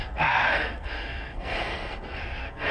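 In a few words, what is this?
breathing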